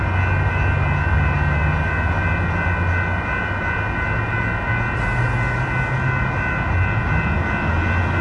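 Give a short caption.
Amtrak Pacific Surfliner train.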